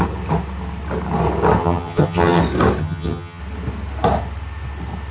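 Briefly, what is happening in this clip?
Plastic K'nex toy car handled on a wooden tabletop: faint clattering and knocks of plastic parts and wheels against the wood as it is rolled and turned over by hand.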